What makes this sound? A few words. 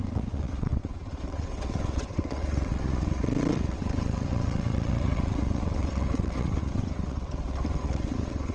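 dirt bike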